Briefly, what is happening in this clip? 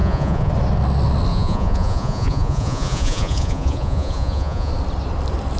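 A rope being hauled in hand over hand, drawing a mesh eel trap up out of a muddy creek, with water trickling over a steady low rumble.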